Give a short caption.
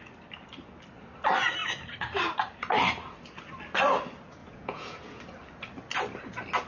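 Several women coughing, clearing their throats and making short strained vocal noises as they eat whole raw jalapeños.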